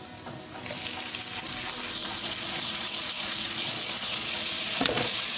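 Onions sizzling in hot oil in a frying pan. About half a second in, the sizzle jumps much louder and stays steady as diced tomatoes go into the hot oil. A few light knocks near the end.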